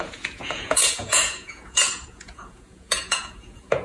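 A spoon scraping glue out of a plastic glue jug and knocking against the jug and a plastic bowl: a handful of sharp knocks and scrapes, the loudest about one and two seconds in.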